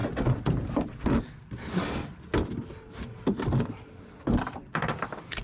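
A string of irregular knocks, clunks and taps as the lid of a plastic cooler is opened and a caught bass is handled over it.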